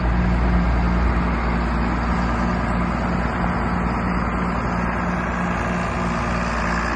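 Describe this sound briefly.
John Deere 4455 tractor's six-cylinder turbo diesel running steadily as the tractor drives.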